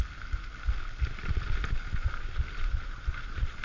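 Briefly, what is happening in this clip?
Mountain bike riding fast down forest singletrack: wind buffeting the camera microphone and a constant rumble from the tyres and frame, with irregular knocks and rattles as it goes over bumps and roots. A steady high hum runs underneath.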